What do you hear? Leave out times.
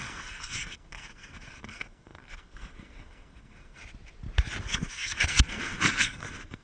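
Handling noise from a handheld camera.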